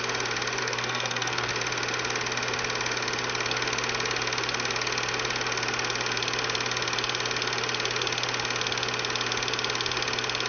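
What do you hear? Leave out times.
Cine film projector running steadily.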